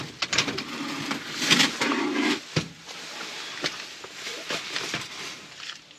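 Clattering and knocking of a four-wheeled fishing trolley's metal frame and wheels as it is lifted out of the back of a van, with a louder rattle ending in a sharp knock about two and a half seconds in, then quieter knocks as it is set down.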